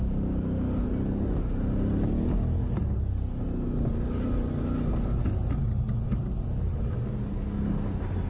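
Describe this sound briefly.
Quad bike (ATV) engine running under load while riding off-road, its pitch rising and falling with the throttle.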